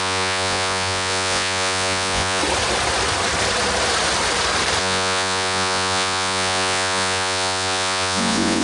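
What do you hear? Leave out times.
Steady rushing of a stream's flowing water, growing gradually louder.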